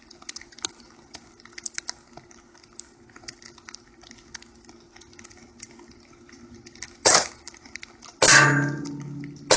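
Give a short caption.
Daisy Airstrike CO2 airsoft pistol emptying its 12-round magazine at cans and a water-filled bottle.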